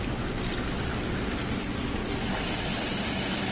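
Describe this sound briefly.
Electric drain-cleaning machine's motor running steadily while its cable works a grease-clogged floor drain, with water from a hose streaming into the drain.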